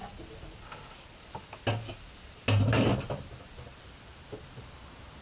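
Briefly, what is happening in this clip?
A few scattered wooden knocks and bumps.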